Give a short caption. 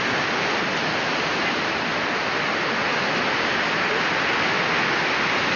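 Sea surf along the shore: a steady rushing noise with no breaks.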